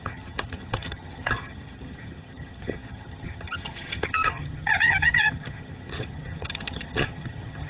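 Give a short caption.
Construction-paper strips rustling and scraping, with clicks and taps as a glue tape runner is pressed onto the paper corners.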